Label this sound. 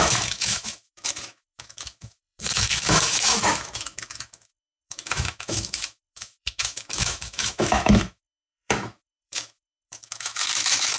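onion skin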